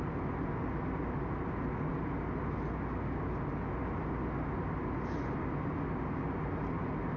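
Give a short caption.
Steady cabin noise inside an Airbus A321neo in flight: an even, unchanging drone of the engines and rushing air.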